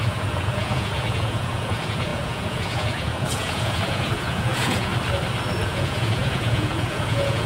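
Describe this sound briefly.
Hot oil sizzling steadily in an aluminium karahi as balls of gram-flour-bound yam kofta mixture deep-fry.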